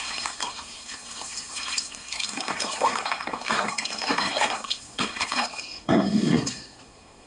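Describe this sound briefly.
Water poured into a plastic bowl of crushed fruit and sugar, with a spoon stirring the mixture.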